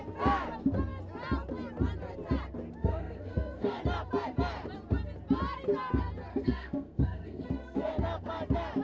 Speech > Conversation / Crowd
Protest Chants - Women's March 2018 in NYC
Recorded on a Zoom H1 at the 2018 Women's March held in New York City, NY, USA
chants, crowd, demonstration, march, people, protest, voice